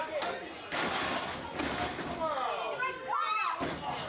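Live wrestling match sound: shouting voices from the crowd, two heavy thuds about one and two seconds in as bodies hit the ring mat, and a drawn-out shout near the end.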